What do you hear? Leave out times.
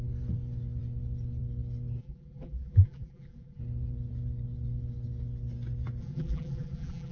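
Steady low electrical hum of laundromat machinery, with a few short knocks and clicks from laundry being handled.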